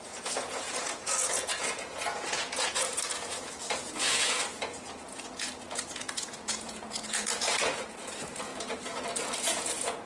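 Handling noises as a strap is fitted: irregular rustles with light clicks and taps, and a longer rustle about four seconds in.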